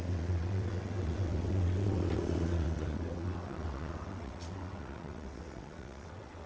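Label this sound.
bus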